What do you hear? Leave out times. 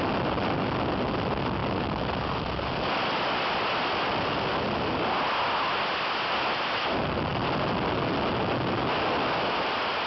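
Loud, steady rush of wind and engine noise in an open-cockpit biplane in flight, the slipstream blasting over the microphone.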